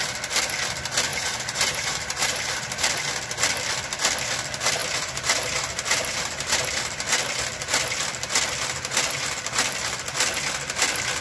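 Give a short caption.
Brother KG-93E garter carriage running slowly along a knitting machine's needle bed.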